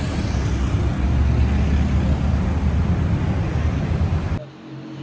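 Road traffic on a busy city street: a dense rumble of passing car engines and tyres. Near the end it cuts off suddenly to a quieter, steady low hum.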